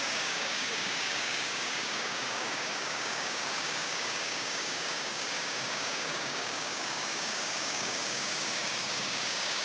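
Small waterfall cascading over rocks into a pool: a steady, loud rush of falling water.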